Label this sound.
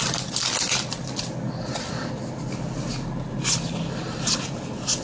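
booster pack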